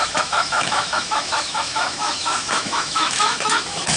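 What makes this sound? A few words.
shovel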